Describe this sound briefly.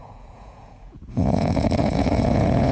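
A ginger cat snoring in its sleep.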